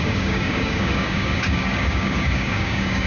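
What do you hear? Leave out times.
Boeing 777-300ER's GE90 turbofan engines running steadily at taxi power, heard from inside the cabin as an even hum and rush with a low steady tone, along with cabin air.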